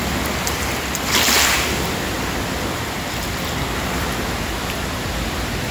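A hooked walleye splashing at the water's surface as it is reeled in, with one louder splash about one and a half seconds in, over a steady hiss of wind and water.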